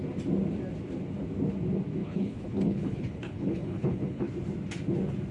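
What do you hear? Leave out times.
Electric train running on rails, heard from inside the carriage: a steady low rumble of wheels on track with scattered sharp clicks over rail joints and points.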